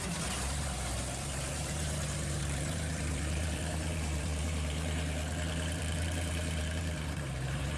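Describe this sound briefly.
Supercharged 1955 Chevy Nomad hot rod engine running at a low, steady idle-like note as the car rolls off slowly.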